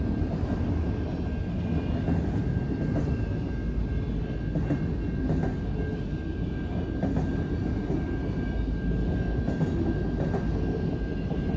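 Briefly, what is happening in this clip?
Autorack freight cars rolling slowly past: a steady rumble of steel wheels on rail.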